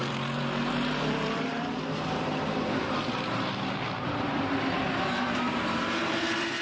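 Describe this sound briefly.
Audi R8 LMS EVO II GT3 race car's V10 engine under hard acceleration, its note climbing and dropping back repeatedly through gear changes as the car passes and pulls away.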